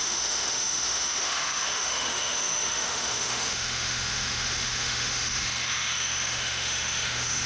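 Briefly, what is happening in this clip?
A table saw runs steadily with a high whine, together with the rush of air from a hose blowing down at the blade, while a board is fed along the fence to cut off small pieces.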